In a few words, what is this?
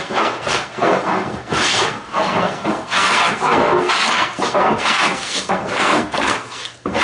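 hand plane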